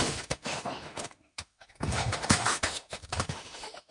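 Irregular scuffing and scraping noises with scattered clicks, from a small dog scrambling after a ball on paving slabs.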